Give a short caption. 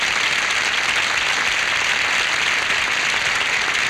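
A studio audience applauding steadily.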